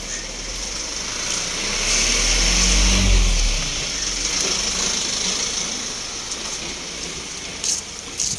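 Street traffic: a motor vehicle passing close by, its engine swelling to a peak about three seconds in and then fading, over steady traffic noise.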